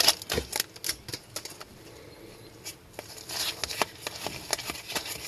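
2023-24 Upper Deck MVP hockey cards being sorted through in gloved hands, slid and flicked against each other: a run of soft clicks and short scrapes, with a crinkle of the opened pack wrapper at the start.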